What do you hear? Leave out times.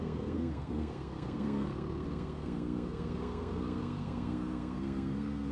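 2019 Beta 300RR Race Edition's two-stroke engine heard from onboard, revving up and falling back over and over as the dirt bike is ridden on the trail.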